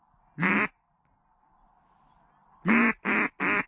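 Duck call sounding a mallard hen's quacks: one single loud quack about half a second in, then a quick run of quacks near the end, the first of the run the longest and loudest.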